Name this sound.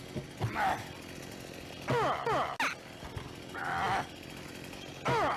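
knife stab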